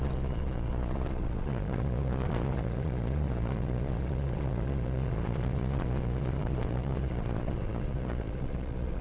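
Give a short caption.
Motorcycle riding at highway speed: the engine runs steadily under wind noise, its note changing a few times as the bike slows.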